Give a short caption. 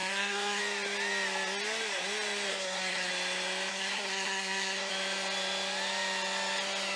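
STIHL MS 261 C petrol chainsaw and STIHL MSA 300 battery chainsaw held at full throttle while cutting through logs side by side. The engine note stays steady and high.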